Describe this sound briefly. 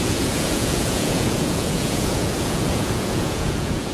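Ocean surf.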